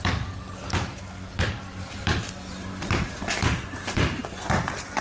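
Basketball dribbled on a paved street, about nine sharp bounces at a steady pace of roughly one every two-thirds of a second.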